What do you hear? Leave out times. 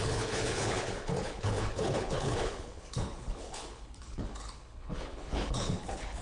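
Knife slicing through corrugated cardboard along the corners of a large box, in repeated scraping strokes of varying length, with the cardboard flexing and rustling as the sides are pulled open and folded down.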